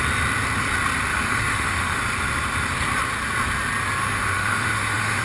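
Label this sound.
ATV engine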